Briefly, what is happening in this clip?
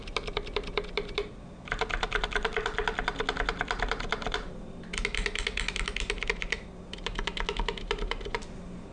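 Mechanical keyboard typing on lubed Zealios V2 67g tactile switches with PBT keycaps in an IDOBAO ID80 hot-swap 75% board. Short bursts of keystrokes and a few separate single presses come first.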